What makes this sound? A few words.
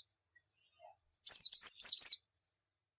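white-eye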